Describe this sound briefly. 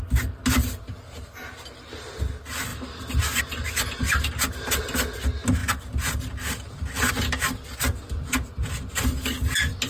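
Metal sink drain tailpiece being twisted by hand on the drain body's threads.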